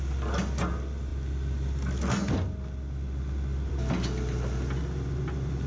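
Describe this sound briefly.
Hitachi tracked excavator's diesel engine running steadily, with about five sharp knocks as heavy logs are set and shoved onto a steel trailer and into a truck by the bucket and thumb.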